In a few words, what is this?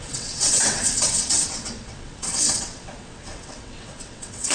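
pencil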